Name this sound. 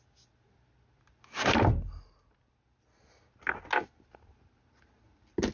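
ratchet wrench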